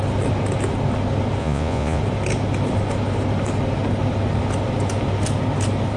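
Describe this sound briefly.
Steady low hum in the room, with faint scattered clicks and scrapes of a small carving knife cutting into pumpkin rind.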